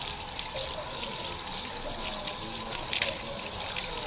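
Water running steadily from an outdoor standpipe tap and splashing onto wet ground as spring onions are rinsed under the stream by gloved hands.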